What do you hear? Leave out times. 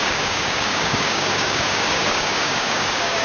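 Heavy rain pouring steadily onto wet paving and foliage, a dense, even hiss with no letup.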